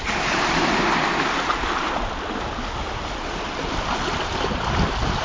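Lake water washing against the bank in a steady rushing hiss, with some wind.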